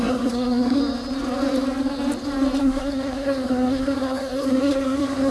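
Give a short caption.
Bees buzzing inside a hollow tree trunk: a steady, low, many-winged hum whose pitch wavers slightly.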